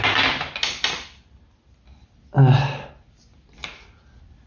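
A man's wordless breathy hums or sighs, one at the start and another about two and a half seconds in, while a few light clicks come from a soft plastic watch strap being fastened on the wrist.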